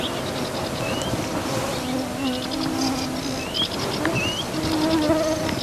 Common Snipe flying in the bog: Estonia
Common Snipe flying in the bog at night in Estonia